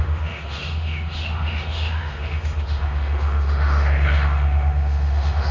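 Birds chirping in runs of short calls over a steady low rumble.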